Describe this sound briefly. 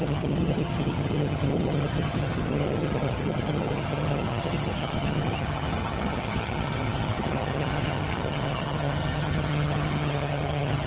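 Yanmar EF725T 72 hp tractor's diesel engine running steadily as it works the field pulling a 2.2 m plow, with scattered irregular knocks.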